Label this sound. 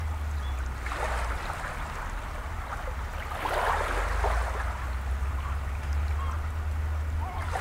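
waves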